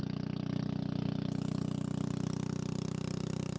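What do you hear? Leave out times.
A handheld corded electric saw cutting wooden planks, its whine rising and falling as it bites into the wood.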